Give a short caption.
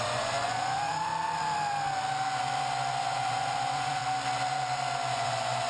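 RC quadcopter's electric motors and propellers whining at close range from a camera mounted on its frame. Several near-equal tones weave slightly up and down as the motors adjust speed in flight.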